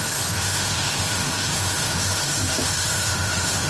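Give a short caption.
Sponge scrubbing a soapy stainless steel sink, with a few light knocks.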